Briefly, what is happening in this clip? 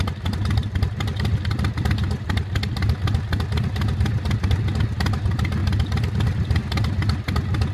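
Carbureted 111 cubic inch S&S V-twin engine of a chopper idling steadily through a Vance & Hines exhaust, with a deep, even rumble.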